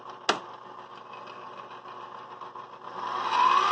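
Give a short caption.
Benchtop milling machine's spindle motor: a few sharp clicks.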